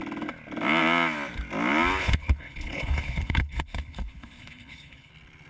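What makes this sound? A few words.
dirt bike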